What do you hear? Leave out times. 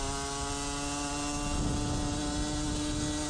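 Sport motorcycle engine accelerating away through the gears.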